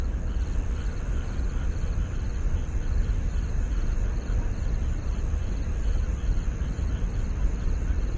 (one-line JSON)
{"title": "北投區豐年里, Taipei City - Environmental sounds", "date": "2014-03-18 18:59:00", "description": "Traffic Sound, Environmental Noise\nBinaural recordings", "latitude": "25.13", "longitude": "121.49", "timezone": "Asia/Taipei"}